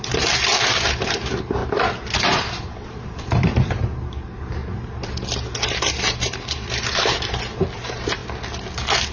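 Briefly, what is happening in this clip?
Intermittent crinkling and rustling with scattered sharp clicks and knocks.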